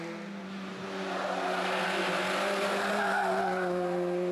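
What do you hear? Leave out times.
Hill-climb race car's engine running at high revs.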